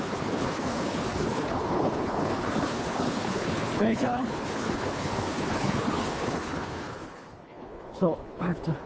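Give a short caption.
Fast, shallow stream water rushing and splashing right against the microphone, a loud steady hiss of churning water.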